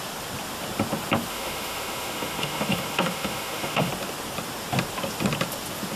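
A scatter of sharp clicks and knocks, the loudest about halfway through, from a windshield wiper blade being fitted onto its wiper arm and knocking against the windshield glass. They are heard through the windshield from inside the car.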